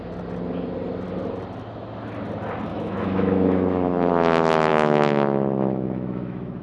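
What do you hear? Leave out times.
North American SNJ-3 Texan's Pratt & Whitney R-1340 Wasp nine-cylinder radial engine and propeller during aerobatics.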